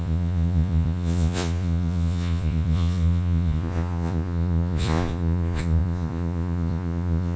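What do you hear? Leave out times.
A steady low background hum, with a few light clinks of a metal spoon against a small ceramic dish.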